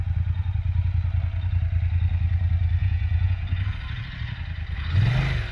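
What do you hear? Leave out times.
Motorcycle engine running at low revs on the move.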